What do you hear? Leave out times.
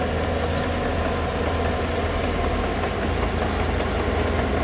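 Diesel engines of heavy earthmoving machinery running steadily with a deep, constant hum.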